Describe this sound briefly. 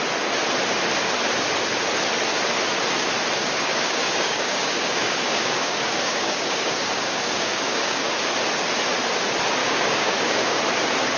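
Heavy rain pouring onto a street, with water streaming off awnings and roof edges: a loud, steady, dense hiss that does not let up.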